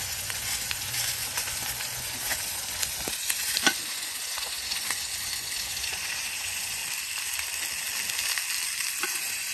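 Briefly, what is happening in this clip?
Rib-eye steak sizzling in a cast-iron skillet.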